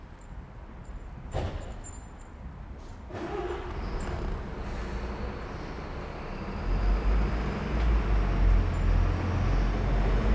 Gohlis-Süd, Leipzig, Deutschland - gate of premises of neue musik leipzig
The recording was made within the framework of a workshop about sound ecology of the class for sound art at Neue Musik Leipzig. Passing by cars, bycicles, people. A sack barrow, steps. Neue Musik Leipzig - Studio für Digitale Klanggestaltung.